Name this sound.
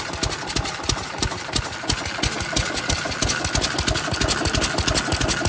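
stationary engine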